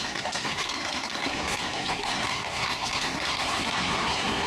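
Carriage horses' hooves clip-clopping on the street as the horse-drawn carriage gets under way: a run of irregular, sharp hoof strikes.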